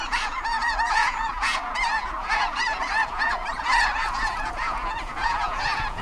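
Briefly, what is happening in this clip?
A large flock of snow geese calling overhead: a dense, continuous chorus of honking from hundreds of birds.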